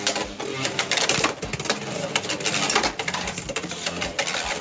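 Two Beyblade X spinning tops battling in a plastic stadium: rapid metal clacks and rattles as they strike each other and the stadium wall.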